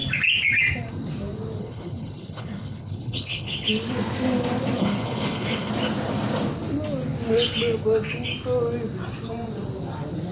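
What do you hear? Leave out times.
Insects trilling steadily on one high note, with short bird chirps breaking in several times.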